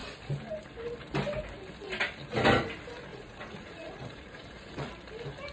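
Pork, liver and vegetable stew (menudo) cooking in a wok, a faint steady sizzle as it comes up to a boil, with a few sharp knocks, the loudest about two and a half seconds in.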